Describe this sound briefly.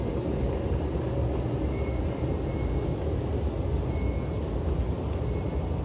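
Underground metro station rumble.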